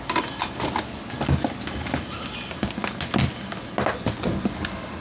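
Irregular sharp clicks and knocks from a Lenovo ThinkPad T430 laptop being handled and turned over on a workbench, its plastic case knocking against the bench, with a few louder knocks in the middle.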